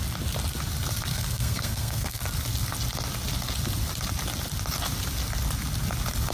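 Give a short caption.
Small wood fire crackling with scattered sharp pops over a steady hiss, as fish roast on sticks over the embers.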